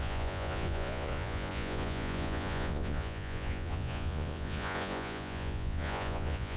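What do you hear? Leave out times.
Wind rushing over the camera microphone while skiing downhill, with skis hissing and scraping over groomed snow in repeated surges.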